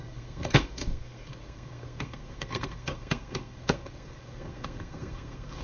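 Screwdriver clicking and scraping on the screws holding the tape-deck audio circuit board of a ZX Spectrum +2, as the board is unscrewed. It is a run of scattered small clicks, the loudest about a second in, thinning out after about four seconds.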